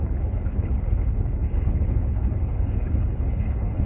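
Steady low rumble of an idling car, heard from inside its cabin, with a few faint clicks.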